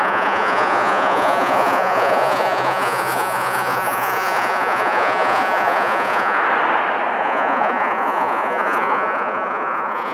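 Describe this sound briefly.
Road traffic passing on the highway.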